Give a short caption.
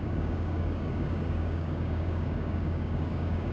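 Steady in-flight cabin noise of a Boeing 737-800 heard from a window seat beside the wing and engine: the CFM56 turbofans' drone and airflow rush, with a strong low hum and a faint steady high tone.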